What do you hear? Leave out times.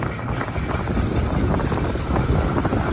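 1965 Ford Mustang's rebuilt 250 cubic-inch inline-six idling steadily through its dual exhaust.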